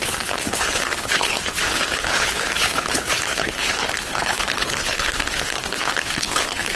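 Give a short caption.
Steady rain pattering on an umbrella overhead: a constant hiss dotted with many close, separate drop ticks.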